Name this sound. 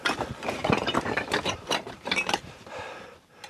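footsteps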